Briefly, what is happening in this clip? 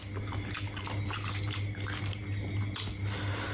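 A person eating shrimp: irregular crackles, clicks and chewing over a steady low hum.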